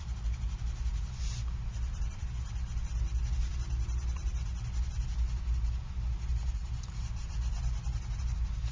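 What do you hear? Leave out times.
Coloured pencil scratching across sketchbook paper in steady back-and-forth shading strokes.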